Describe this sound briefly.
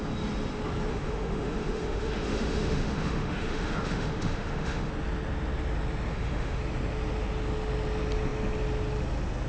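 Electric scooter riding along a street: steady wind rush over the microphone with tyre and road rumble underneath.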